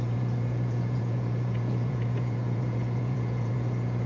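Aquarium filter running: a steady low motor hum with faint trickling and dripping of water.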